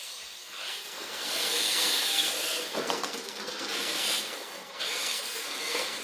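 Radio-controlled cars' electric motors whining, rising and falling in pitch as they speed up and slow down on a concrete floor, with a knock about two and a half seconds in.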